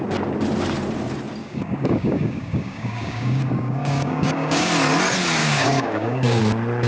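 Mk1 Ford Escort rally car driven hard on a dirt stage. First the engine and road noise is heard from inside the car. Then, from the roadside, the engine revs up and down through gear changes as the car comes past, with a spell of tyre hiss on the loose surface in the middle.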